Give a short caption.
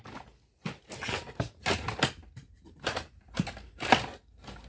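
Handling noise from an Edwards fire alarm pull station worked close to the microphone: a busy run of scrapes, rustles and knocks.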